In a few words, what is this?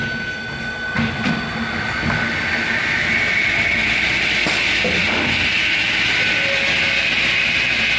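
saw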